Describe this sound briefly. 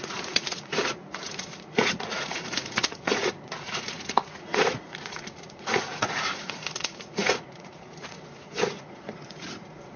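Snow butter slime being kneaded, squeezed and stretched by hand, giving off a stream of irregular crackles and small pops.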